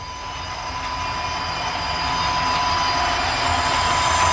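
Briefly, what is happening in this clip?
H0-scale model train running on its track, with a steady high whine over the wheel rumble.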